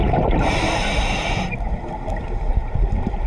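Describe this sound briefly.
Scuba diver breathing through a regulator underwater: bubbles burbling on each exhale and a hiss on each inhale, about six breaths, with a quieter water hush between them.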